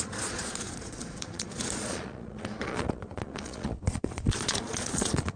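Handling noise from a handheld phone: irregular crackles and clicks as fingers rub and tap near the microphone, with a run of sharp knocks in the middle, the loudest about two-thirds of the way through.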